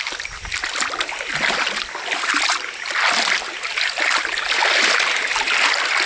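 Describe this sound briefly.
Shallow stream running over a riffle around a snag of logs.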